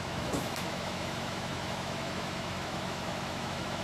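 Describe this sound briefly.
Steady low machine hum and hiss of a running kitchen appliance or fan.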